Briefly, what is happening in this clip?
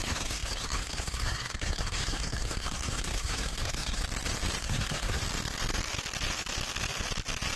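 Flower-pot fountain firework spraying sparks with a steady, loud hiss and crackle.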